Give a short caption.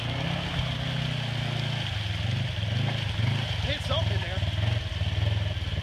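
Side-by-side UTV engine running under load as it churns through deep muddy water.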